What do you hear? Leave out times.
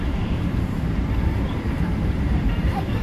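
Cabin noise of a Boeing 777-300ER taxiing after landing: a steady low rumble from the engines at idle and the wheels rolling, with faint passenger voices in the background.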